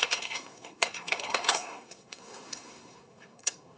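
Main bearing caps and their bolts clinking against the engine block and each other as they are lifted out by hand. A quick run of metallic clinks comes in the first two seconds, then a few lighter taps and one sharp clink near the end.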